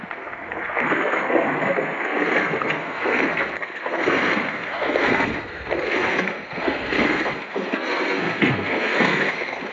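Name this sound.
wading water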